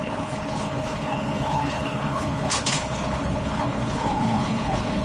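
Tram's steady low rumble with a steady electric hum, and two sharp knocks close together about three seconds in.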